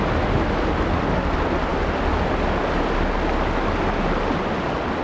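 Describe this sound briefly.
Muddy storm floodwater rushing down a path and through a stone-walled channel.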